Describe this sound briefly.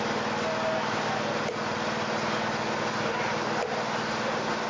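A small engine or motor drones steadily with a constant hum. Now and then a cleaver knocks as it chops through trevally on a wooden chopping block.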